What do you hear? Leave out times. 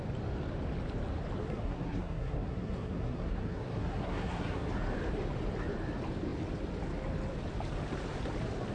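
Wind noise on the microphone over sea water washing against rocks.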